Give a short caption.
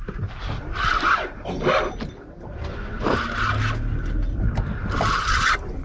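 A large spinning reel being cranked by hand, bringing a hooked fish up, with irregular scraping noises from the reel and rod that come and go.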